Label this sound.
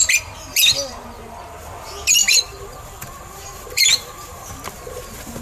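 magpie-robin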